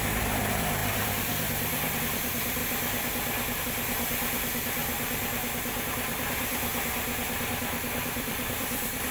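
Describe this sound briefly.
Compressed-air paint spray gun hissing steadily as it sprays paint onto a metal gate frame, with an air compressor running steadily underneath.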